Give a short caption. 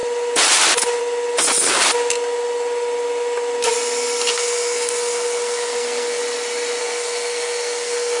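Metal lathe spindle running with a steady hum while a small brass part spins in its collet.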